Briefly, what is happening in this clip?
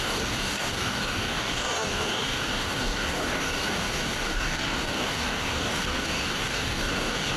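Steady hiss of water spraying from a hand-held grooming-tub sprayer onto a small dog's coat, with a couple of faint falling whines from the dog.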